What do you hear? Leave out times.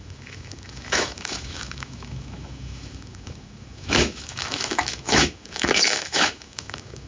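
Hands squeezing and folding a large lump of thick glossy slime: irregular clusters of sticky clicks and pops, with short quiet gaps between squeezes.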